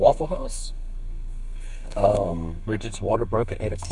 Soundscapes > Urban
AMBRest Waffle House Friday Morning, line cook, patrons talking, waitress, food prep QCF Cincinnati Ohio iPhone SE2 with Senheisser Ambeo
My wife's water broke and she wanted waffles before we headed to the hospital ... so I took a microphone with me. Ambiance of a Waffle House on a Friday morning, 08.23.2021